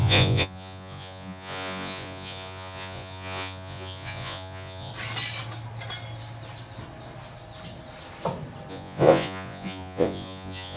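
Scattered knocks and clatter of hands and tools working on the rickshaw's underside, with poultry clucking and chirping in the background. A low hum cuts off under half a second in.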